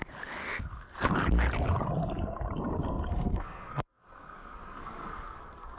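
Water splashing and gurgling as a person swims, irregular and loud, with a big splash about one and a half seconds in. About four seconds in it cuts off abruptly and gives way to steady, even background noise.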